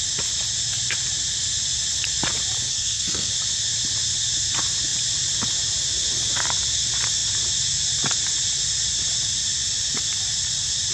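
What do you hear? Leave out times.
A steady chorus of insects trilling at a high pitch, several kinds layered together, with a few scattered faint clicks and ticks.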